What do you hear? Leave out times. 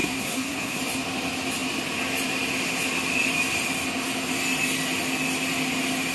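Horizontal band sawmill running steadily.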